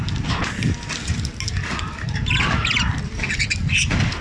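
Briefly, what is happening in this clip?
Budgerigars chirping and squawking in short, scattered calls over a low rumble.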